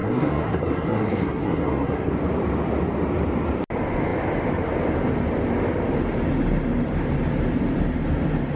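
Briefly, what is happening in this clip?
Keio 5000 series commuter train running between stations through a subway tunnel, heard from inside the passenger car: a steady, loud rumble of wheels on rail.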